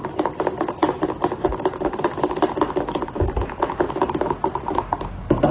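Black plastic stirring paddle knocking against the inside of a plastic AeroPress-style brewing chamber as coffee grounds and hot water are stirred: a fast run of light clicks and taps, ending with a louder knock about five and a half seconds in.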